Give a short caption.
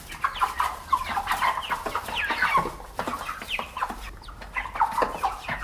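Chickens clucking, a steady run of short calls.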